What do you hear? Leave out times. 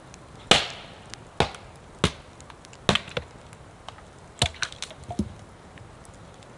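An axe chopping wood.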